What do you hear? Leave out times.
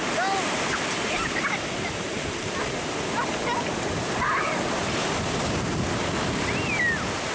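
Ocean surf breaking and washing up the beach, with wind buffeting the microphone. A few brief high-pitched cries from small children come through the surf.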